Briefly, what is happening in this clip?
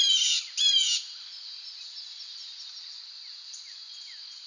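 Tropical dawn chorus of wildlife: a steady high-pitched drone with small, repeated falling chirps.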